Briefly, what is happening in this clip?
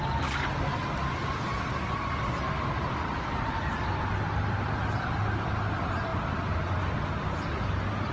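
Emergency vehicle siren wailing in slow rises and falls of pitch, over a steady rushing background noise.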